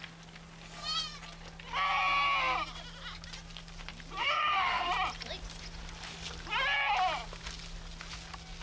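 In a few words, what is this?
goat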